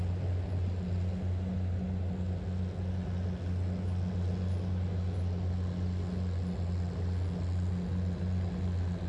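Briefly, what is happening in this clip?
The engines of a tandem Oliver 880 (two Oliver 880 tractors coupled together) running under heavy load at a steady pitch while pulling a weight-transfer sled.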